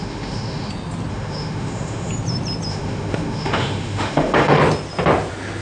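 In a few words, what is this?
knock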